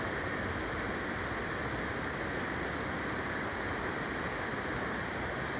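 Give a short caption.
River water rushing over a rock ledge in white-water rapids: a steady rushing noise that holds even throughout.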